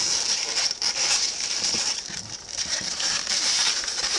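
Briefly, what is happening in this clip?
Inflated latex twisting balloons squeaking and rubbing against each other as a balloon scrap is twisted and wrapped into a pinch twist.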